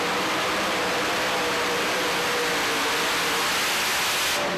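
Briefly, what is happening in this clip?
Multi-engine modified pulling tractor running at full throttle under load as it pulls the sled.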